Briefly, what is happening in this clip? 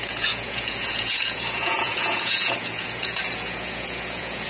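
Light metal clinks and rattles of a collapsible wire frying basket and metal tongs against a plate, in scattered irregular taps with a few short clusters.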